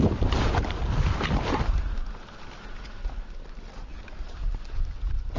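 Wind buffeting a body-worn camera's microphone as a low rumble, stronger from about one and a half seconds in, with rustling and knocks of a rifle and sling being handled.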